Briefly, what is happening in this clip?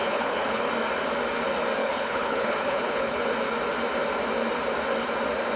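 A steady, even rushing noise with a faint hum mixed in, unchanging throughout.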